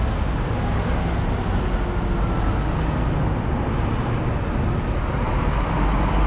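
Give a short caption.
Street traffic.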